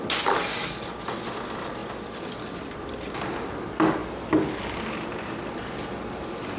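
A brief rustle of flower stems, then a glass vase set down on a side table: two sharp knocks about half a second apart.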